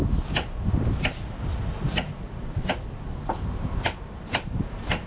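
Kitchen knife chopping on a plastic cutting board, cutting green fruit with sharp, evenly paced knocks, about nine strokes, one every two thirds of a second or so. A low rumble runs underneath.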